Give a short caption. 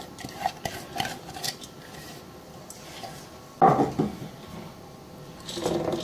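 Finely chopped cabbage and carrot being tipped and shaken from a plastic bowl into a stainless steel mixing bowl, with scattered taps and knocks of bowl against bowl.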